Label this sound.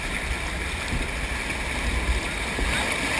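river water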